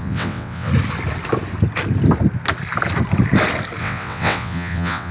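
Wind buffeting the microphone and water lapping against a small fishing boat's hull, with irregular knocks and clicks from handling tackle on board.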